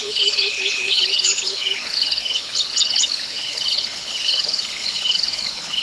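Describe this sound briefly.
Wetland ambience: a steady, evenly pulsing high-pitched chorus of calling animals.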